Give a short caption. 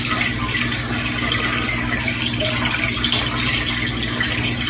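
Steady trickle and splash of water from an aquarium running in the room.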